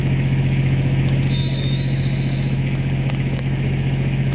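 Steady low mechanical hum, like a running engine, unchanging throughout. A faint thin high tone sounds for about a second, about one and a half seconds in.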